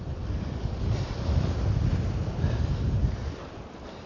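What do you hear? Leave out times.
Waves breaking and washing up a pebbly shore, with strong wind rumbling on the microphone.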